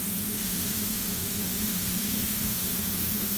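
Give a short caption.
Compressed-air paint spray gun hissing steadily as it sprays automotive paint onto a car body, with a steady low hum underneath.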